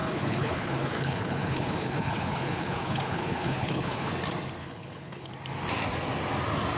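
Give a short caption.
Hand-tool work on a T15 Torx screw: faint irregular metal clicks over a steady background hum.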